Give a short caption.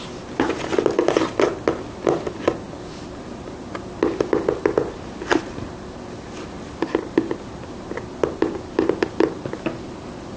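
Cardboard shoebox being tapped and scratched in four short bursts of quick strikes with pauses between, by fingers on the outside and a Bengal cat pawing at it from inside.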